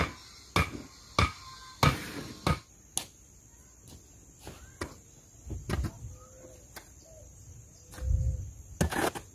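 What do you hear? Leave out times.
A series of sharp knocks.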